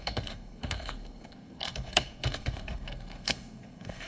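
Typing on a computer keyboard: a quick run of key clicks, a short pause, then a second run.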